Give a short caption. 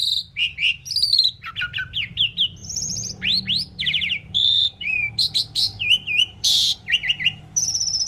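Asian pied myna singing.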